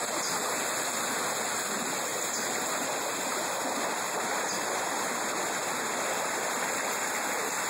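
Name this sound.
running water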